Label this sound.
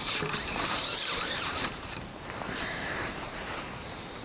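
fishing pole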